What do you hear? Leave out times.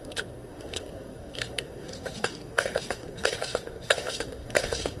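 Sharp clicks and snaps from a Daisy BB gun.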